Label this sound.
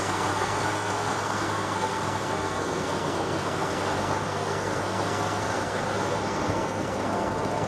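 snowmobile engine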